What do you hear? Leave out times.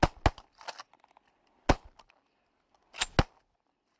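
Shotgun fire at ducks.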